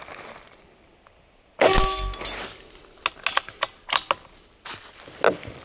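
Benjamin Marauder PCP air rifle fired once about one and a half seconds in: a sharp report with a short metallic ring, the pellet hitting a steel knockdown target. Then a quick series of sharp clicks as the bolt is cycled to load the next pellet, with one more click near the end.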